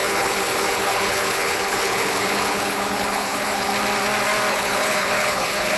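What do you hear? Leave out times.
DJI Phantom 3 quadcopter's four motors and propellers buzzing steadily from directly overhead, a stack of whining tones whose pitch drifts up and down as the drone manoeuvres and descends. A low rumble comes and goes underneath.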